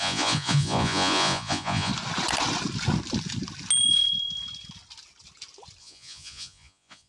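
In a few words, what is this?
bucket of water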